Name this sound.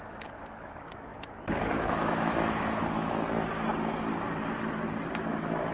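helicopter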